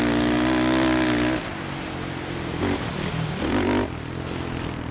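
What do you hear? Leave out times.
Quad (ATV) engine under throttle.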